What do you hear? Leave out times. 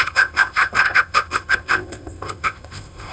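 Thin wooden stick scraping the last of the epoxy resin out of a paper cup: faint, scratchy strokes, a few single ones.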